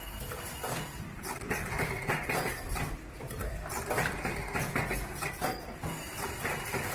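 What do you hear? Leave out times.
Automatic power-cord coiling machine running through its cycle: repeated sharp clicks and clacks of its clamps and moving arm.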